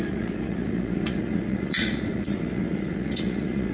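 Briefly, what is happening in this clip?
Cooking oil heating in a stainless steel pot, giving a handful of scattered sharp pops.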